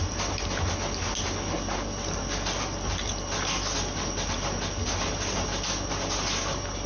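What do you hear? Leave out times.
Close-up eating sounds: chewing, with scattered sharp clicks of a wooden spoon and chopsticks against bowls.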